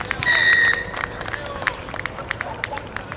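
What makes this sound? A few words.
whistle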